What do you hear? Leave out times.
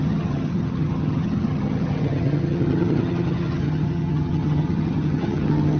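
Lamborghini Huracán Performante's naturally aspirated V10 running at low revs as the car rolls past at walking pace.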